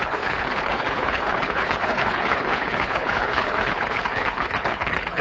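Studio audience applauding, a dense steady clatter of many hands clapping that starts to die down near the end.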